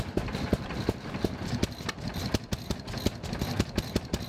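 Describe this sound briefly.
Vintage stationary engines with heavy flywheels running, a steady chatter of sharp exhaust beats.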